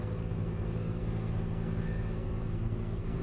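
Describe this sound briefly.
Heavy engine running steadily at one even pitch, with no revving or breaks.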